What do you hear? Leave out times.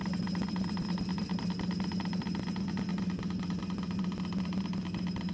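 Pneumatic soil-piercing mole hammering its way underground, a rapid, even knocking, over the steady drone of the air compressor that drives it.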